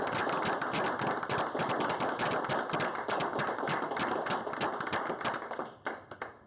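Small audience applauding, a dense patter of hand claps that dies away about six seconds in with a few last claps.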